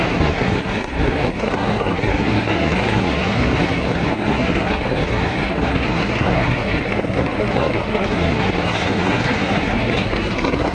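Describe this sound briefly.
Airflow rushing past the microphone of a camera mounted on a hang glider in flight: a loud, steady wind rush.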